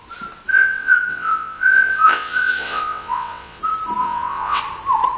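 A person whistling a tune in short held notes that step up and down between a few pitches, with a few sharp clicks in between.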